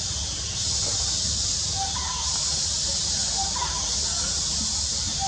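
Steady high insect drone that swells and eases in stretches, over a low rumble, with a few faint short chirps about one and a half, three and a half and five seconds in.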